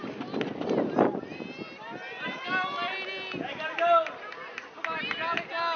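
Several spectators shouting and cheering for runners, high-pitched voices overlapping so that the words don't come through.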